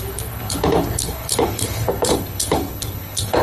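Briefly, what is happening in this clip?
Eating rice and curry by hand from metal plates: fingers working the food against the plates.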